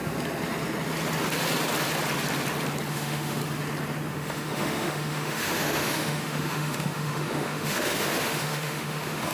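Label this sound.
waves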